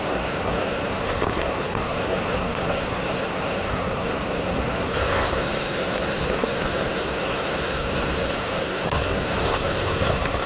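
A steady hiss, with a few light clicks and scrapes of a metal utensil in the cooking pot, several of them close together near the end.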